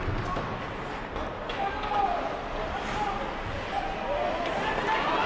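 Ice hockey rink ambience during play: faint voices from the arena, a single light knock about one and a half seconds in, and the general noise slowly building toward the end.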